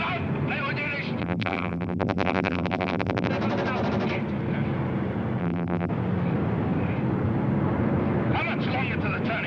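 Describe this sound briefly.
Steady drone of bomber aircraft engines.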